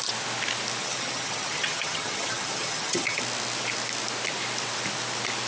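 Irregular light clicks of plastic keys being pressed on a 4x4 matrix keypad, a few at a time with gaps between, over a steady low hum.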